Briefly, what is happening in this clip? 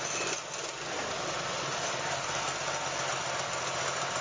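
A 7 hp mini bike engine cold-started by its pull cord: a few short pulls.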